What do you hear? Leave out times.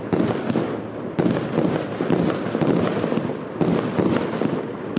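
Triplex TXB706 'Powder Play' fireworks battery, 130 shots of 20–30 mm, firing a rapid, dense stream of launches and bursting, crackling stars.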